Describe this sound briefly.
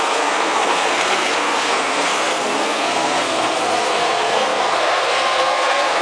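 A field of winged 360 sprint cars running on a dirt oval, their 360-cubic-inch V8 engines heard together, each pitch rising and falling as the cars circle.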